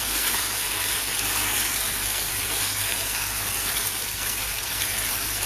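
Chicken simmering in its marinade in a nonstick pan, giving a steady sizzling, bubbling hiss.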